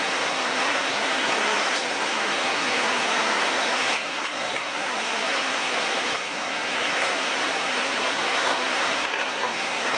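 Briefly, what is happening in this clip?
Diesel fuel rushing from a truck-stop pump nozzle into a semi truck's fuel tank: a steady hissing rush, with a few faint clicks and knocks from the nozzle and pump.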